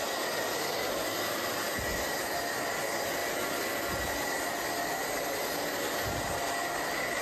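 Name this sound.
vacuum cleaner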